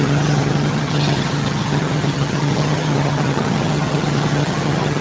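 Steady low mechanical rumble with a hum, like a running engine, unchanging throughout, with a brief faint high squeak about a second in.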